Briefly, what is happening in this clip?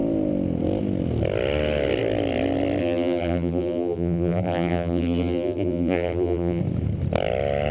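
Small pit bike engine being ridden hard, revving up and down again and again, its pitch rising and falling with each burst of throttle and each ease-off. Heard close up from a camera mounted on the bike or helmet.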